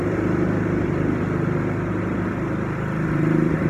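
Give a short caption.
Walk-behind lawn mower engine running steadily as the mower is pushed across the grass, growing a little louder and fainter as it moves nearer and farther.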